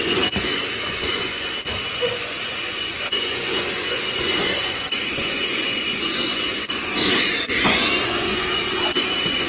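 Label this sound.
vacuum cleaner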